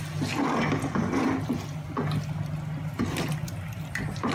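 A silicone spatula stirring raw chicken pieces through masala in a steel pot, with irregular scrapes and knocks against the pot. A steady low hum runs underneath.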